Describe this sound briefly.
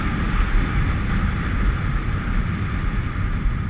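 Steady rush of wind over the camera's microphone while riding downhill, with the hiss of sliding over packed snow.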